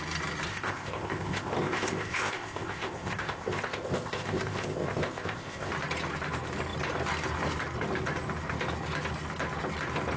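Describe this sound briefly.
Horse-drawn McCormick-International F-PB 1 hay tedder, probably from 1953, turning hay: a steady, fast clatter of many small ticks from its gears and forks.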